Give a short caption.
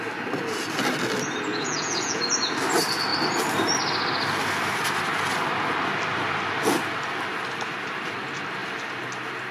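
Rummaging inside a steel oil-drum pitfire kiln.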